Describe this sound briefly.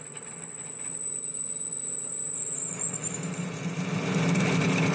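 Drill press motor running steadily while a twist drill bit cuts through an oiled steel plate.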